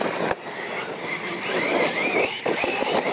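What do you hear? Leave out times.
Electric motors of Losi LMT radio-controlled monster trucks whining, the pitch rising and falling with the throttle, over tyres churning through loose dirt.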